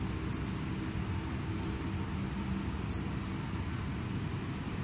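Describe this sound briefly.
Night insects, such as crickets, trilling in one continuous high tone over a low steady rumble.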